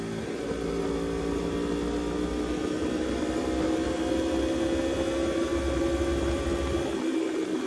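2016 Aprilia RSV4 RR's V4 engine pulling the bike along at speed, with a rushing noise over it. The engine note changes briefly near the start, then holds and sinks slowly in pitch as the revs ease off.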